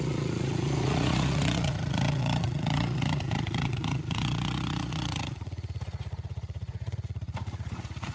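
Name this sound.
ATV engine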